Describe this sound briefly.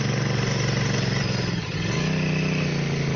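Motorcycle engine running steadily while riding.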